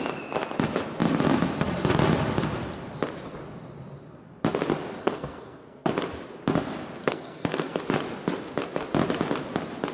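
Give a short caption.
Aerial fireworks in a rapid-fire barrage.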